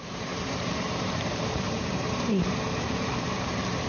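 Water simmering in a pot of steaming meatballs, a steady hiss that is briefly lower at the start. About two and a half seconds in, a short low vocal sound from a person, the loudest moment.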